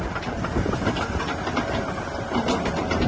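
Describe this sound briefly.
Cat 313GC hydraulic excavator's diesel engine running while the machine travels and turns on its tracks. The track chain clanks and knocks repeatedly.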